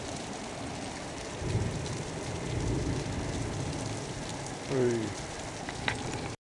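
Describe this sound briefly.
Steady rain falling during a thunderstorm, an even hiss over the rooftops.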